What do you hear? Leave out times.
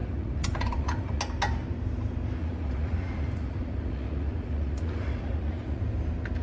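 Sharp metallic clicks and taps in a few small clusters, from a combination spanner being fitted to and worked on a brake caliper's bleed nipple, over a steady low hum.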